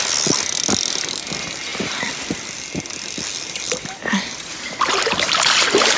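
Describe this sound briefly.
Fishing reel ticking as a hooked fish is wound in.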